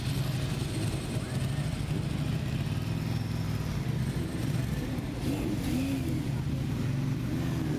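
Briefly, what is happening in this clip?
Motorcycle engines running at low speed in a slow procession, with a steady low drone.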